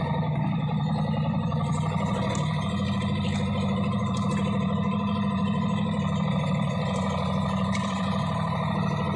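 Small fishing boat's engine running at a steady speed, with a few faint clicks on top.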